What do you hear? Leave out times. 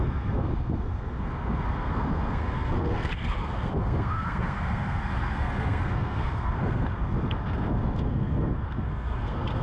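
Handling noise from a body-worn action camera being moved and covered: a steady low rumble with rustling and a few faint clicks.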